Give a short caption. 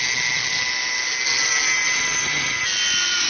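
Angle grinder with an abrasive cut-off disc cutting through rusted steel railway track, a loud steady grinding with a whine whose pitch wanders up and down as the disc is pushed through the cut.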